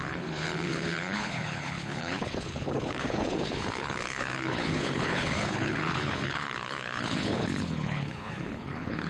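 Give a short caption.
Motocross dirt-bike engines revving hard and shifting as riders race past, the pitch climbing and dropping with each throttle change.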